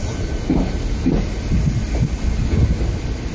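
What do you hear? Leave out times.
Alstom Régiolis TER regional multiple-unit rolling past at moderate speed.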